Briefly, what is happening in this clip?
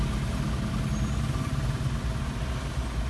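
Suzuki vehicle's engine idling steadily, heard from inside the cabin.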